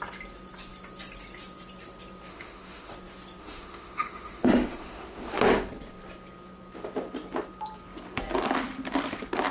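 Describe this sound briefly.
Kitchen handling sounds: glass pickle jars and a plastic colander being moved and knocked.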